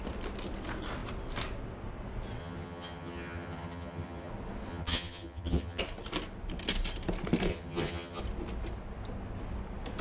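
Steel wrenches and sockets clinking against each other as they are handled and set into a plastic toolbox tray: scattered clinks, with a sharp clack just past halfway and a busy run of clinks after it.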